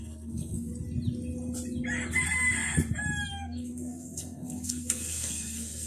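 A rooster crowing once, about two seconds in, the call held and then falling in pitch over about a second and a half, above a steady low hum.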